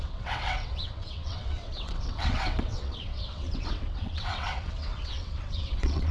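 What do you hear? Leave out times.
Fowl calling with scattered short clucks and honks, one after another, over a low steady rumble.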